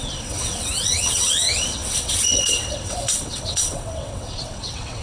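Long-neck butane utility lighter clicked three times, about half a second apart, lighting charcoal soaked in lighter fluid in a chimney starter. Birds chirp with quick rising calls in the first two seconds.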